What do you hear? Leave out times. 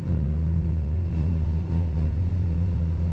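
Fendt 926 Vario tractor's six-cylinder diesel engine running steadily under load, heard from inside the cab.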